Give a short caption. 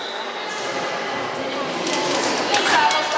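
A handball bouncing on a wooden gym floor during youth handball play, with repeated thuds under continuous shouting from children and spectators. All of it echoes in a large sports hall.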